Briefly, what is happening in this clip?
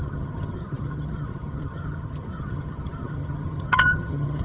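Bird calls.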